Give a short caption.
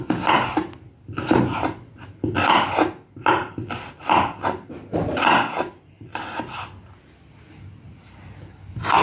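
Kitchen knife slicing raw vegetables, potato among them, on a wooden cutting board.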